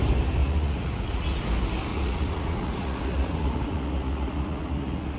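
Intercity coach passing close and driving away, its engine and tyre rumble slowly fading over the road traffic noise.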